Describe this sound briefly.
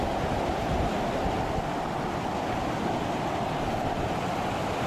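Mountain creek rushing and splashing over rocks: a steady whitewater rush.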